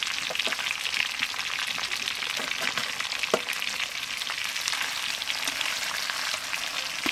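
Fried chicken pieces and freshly added marinade paste sizzling and crackling in hot oil in a steel wok, with a few sharp clicks.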